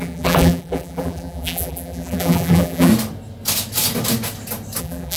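Refrigerator door pulled open with a thump about half a second in, followed by a few knocks and light rattling around two and a half seconds in as things are handled inside the fridge.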